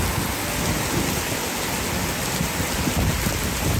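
Heavy rain pouring steadily onto wooden decking and foliage.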